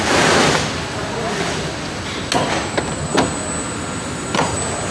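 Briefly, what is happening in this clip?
Car-factory assembly-line noise.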